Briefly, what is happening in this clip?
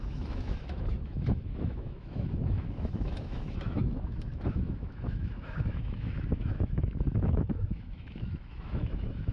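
Wind buffeting the microphone of an on-board camera on a mountain bike ridden over a dirt trail, with frequent knocks and rattles from the bike over bumps.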